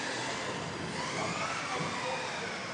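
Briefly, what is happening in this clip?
Several electric RC off-road race cars driving laps on a carpet track. Their motors whine and rise and fall in pitch as they accelerate and brake, echoing in a sports hall.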